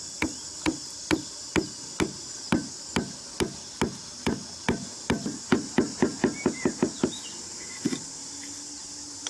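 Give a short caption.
A hatchet head knocking a small wooden peg into sandy ground.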